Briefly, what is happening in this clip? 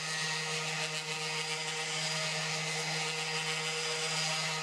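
DeWalt random orbit sander running steadily against a hard painted wooden box, a motor hum under the hiss of the abrasive: dry-sanding an oil-paint base coat flat.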